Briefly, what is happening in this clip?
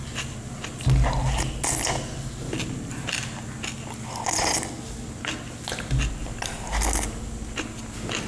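Close-up eating sounds: rustles and crunchy bites of food, broken by a few sharp thumps.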